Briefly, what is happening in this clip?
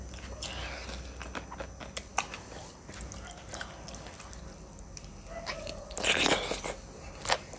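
Close-miked eating sounds: wet chewing, lip smacks and small clicks from a mouthful of rice and mashed bharta eaten by hand.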